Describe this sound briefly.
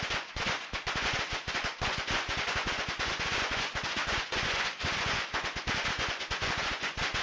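A long hanging string of firecrackers going off, a loud, continuous rapid crackle of small bangs with no let-up.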